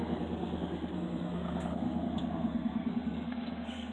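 Full-size off-road truck's engine running steadily at low revs as it crawls down a rocky trail, with a few light clicks over it.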